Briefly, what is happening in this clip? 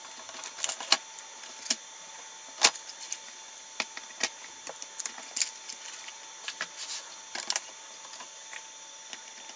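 Handling noise from taking a laptop apart: irregular clicks, taps and knocks of its plastic case, small parts and tools.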